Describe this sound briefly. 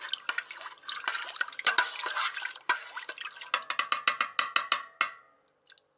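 Metal spoon stirring liquid in a stainless steel pot, clinking and scraping against the pot in three spells.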